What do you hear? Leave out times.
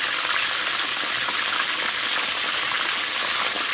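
Chicken wings frying in hot oil: a steady sizzle with fine crackle that does not change throughout.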